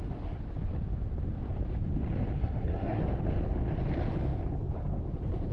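Wind rushing over the camera microphone while snowboarding downhill, as a steady low buffeting. Over it, the hiss of the snowboard sliding and scraping on groomed snow swells a few times as the board turns.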